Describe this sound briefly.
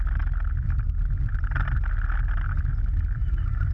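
Motorcycle ride heard from a camera mounted on the bike: a steady, loud rumble of the engine and road wind, with no sudden events.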